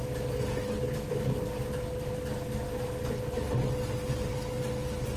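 Katsuobushi shaving machine running with a steady mechanical hum and rumble, with a couple of soft knocks, the loudest about three and a half seconds in.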